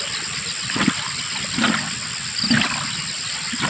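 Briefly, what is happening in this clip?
Steady high chirring of insects.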